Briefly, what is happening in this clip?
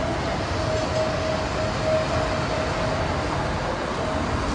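Steady loud roar of downtown street noise heard while walking, with a faint steady whine running through it.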